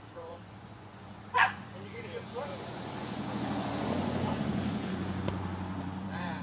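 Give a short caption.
A car passes on the adjacent road.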